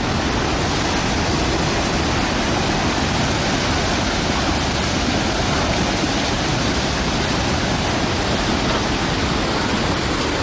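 Muddy floodwater rushing in a fast torrent, loud and steady.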